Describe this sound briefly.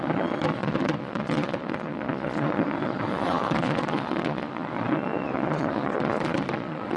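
Continuous fireworks barrage: many sharp cracks and bangs in quick, uneven succession over a steady rumbling crackle, with no let-up.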